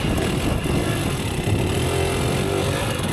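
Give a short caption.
Hard enduro dirt bike engine working on rough terrain, revving up in several rising sweeps as the rider goes on and off the throttle.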